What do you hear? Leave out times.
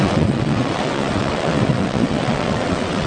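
Storm-surge surf: rough sea breaking against a sea wall and spilling over it, a continuous dense rush of water, with strong wind buffeting the microphone.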